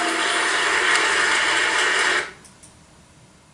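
A dense, hiss-like wash of sound from video playback that cuts off suddenly about two and a half seconds in, leaving faint room tone with a few small clicks.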